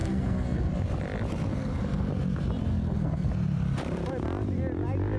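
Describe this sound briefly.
Several motorcycle engines running and revving, their pitch rising and falling repeatedly, with the voices of a crowd.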